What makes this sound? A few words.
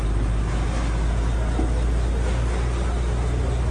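engine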